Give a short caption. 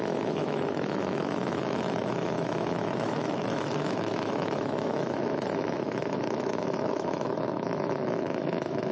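Ariane 5 rocket climbing after liftoff, its two solid boosters and Vulcain core engine making a loud, steady roar.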